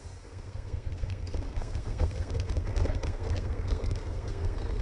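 Wind rumbling on the microphone over the rattle and clicks of a mountain e-bike riding over a stony trail, growing louder about a second in.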